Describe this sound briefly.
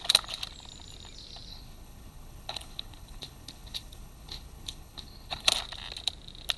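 Carrion crow pecking at walnut halves on a feeder tray.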